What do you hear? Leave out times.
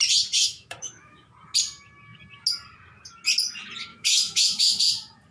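Female Fischer's lovebird calling in repeated bursts of high-pitched chirps and chatter.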